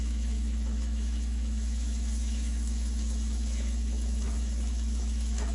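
Diced onions and green peppers sizzling in a skillet while a slotted spatula stirs and scrapes them through the pan, with a few faint scrapes later on. A steady low hum runs underneath.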